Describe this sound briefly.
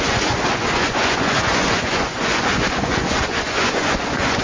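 Wind buffeting the camera microphone, a steady rumbling noise, with a few faint knocks.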